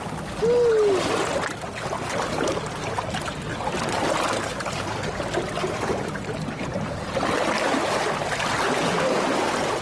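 Shallow lake water splashing and sloshing over rocks as bare feet kick in it, louder near the start and again late on. One short squeal-like tone that rises then falls sounds about half a second in.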